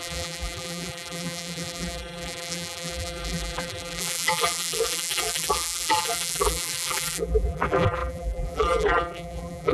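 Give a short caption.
Diced chicken frying in a nonstick pan: a faint steady sizzle.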